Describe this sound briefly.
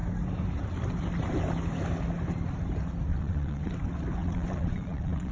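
Lakeshore ambience: small waves lapping at the stony edge, wind on the microphone, and a steady low hum underneath.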